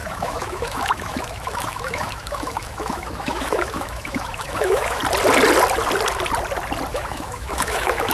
Unnamed Road, Česká Lípa, Česko - Šporka creek
The sound of running water in the Šporka creek, a random dog came for a drink. Tascam DR-05x, built-in microphones
31 October, 14:39